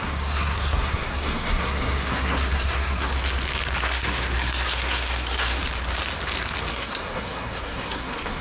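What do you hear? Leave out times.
Heavy rain falling, a steady dense hiss with a low rumble underneath.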